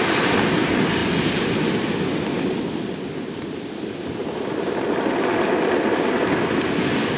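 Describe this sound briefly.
Sea waves breaking on a pebble beach.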